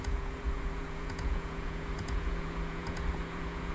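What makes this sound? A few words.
computer mouse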